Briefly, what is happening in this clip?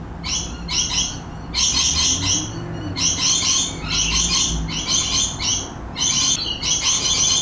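Rainbow lorikeets yelping: a long run of short, high-pitched calls one after another.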